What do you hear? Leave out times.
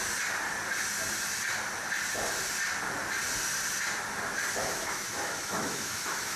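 High-pressure two-component spray gun hissing as it sprays truck bed liner material.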